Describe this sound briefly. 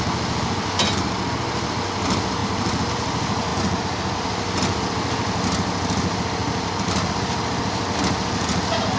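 Engines of a kerb-laying machine and a concrete mixer truck running steadily while concrete is fed into the machine.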